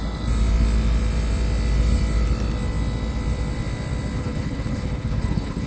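Steady low drone of running machinery, with a thin steady hum over it; it swells slightly about half a second in.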